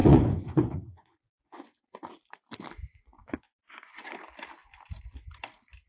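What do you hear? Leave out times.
Dry brushwood crackling and rustling as it is handled and tossed.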